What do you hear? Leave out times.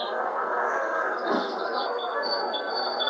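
Small birds chirping and singing from a television nature video, heard through the TV's speakers: short high notes repeated in quick runs, over a steady background hiss.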